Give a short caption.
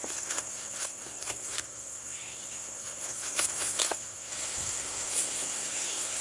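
Knife scraping scales off a whole fish in short, irregular scraping and clicking strokes, over a steady high drone of insects.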